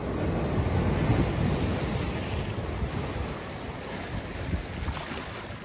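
Surf washing in over boulders and cobbles on a rocky shore, the wash swelling about half a second in and then easing, with wind buffeting the microphone.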